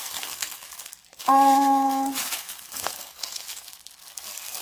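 Packaging crinkling as it is handled during an unboxing. About one and a half seconds in, a voice holds a steady, drawn-out 'euh' for nearly a second; this is the loudest sound.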